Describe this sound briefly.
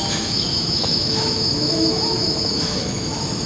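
Steady, unbroken high-pitched drone of insects, such as crickets, in the background.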